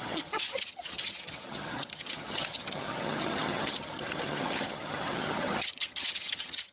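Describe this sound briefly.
Glossy paper coupon inserts crinkling and rustling under a kitten moving over them, with irregular crackles and clicks.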